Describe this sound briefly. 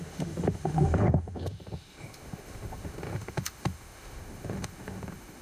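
Irregular knocks, bumps and rustling of an angler moving and handling a rod in a fishing kayak.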